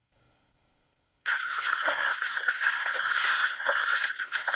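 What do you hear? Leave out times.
Footsteps splashing and sloshing through shallow muddy water, an irregular patter of small wet splashes. The sound is thin, with no low end, as heard through a video call's screen share.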